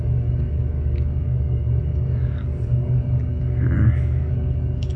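Steady low electrical hum of room noise, with a few faint, soft chewing sounds from someone eating a chocolate snack cake, about two and a half and four seconds in.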